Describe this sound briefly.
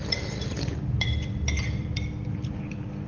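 Metal spoons clinking against ceramic bowls and plates while eating: about ten sharp, ringing clinks at irregular intervals.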